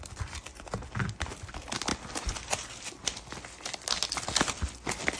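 Clear plastic shrink wrap being torn open and peeled off a sealed trading-card hobby box, crinkling in irregular crackles that are busiest about three and a half to four and a half seconds in.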